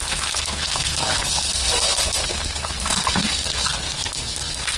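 Wet dribbling and small irregular splashes and squelches in shallow muddy water as hands grope through mud for small fish.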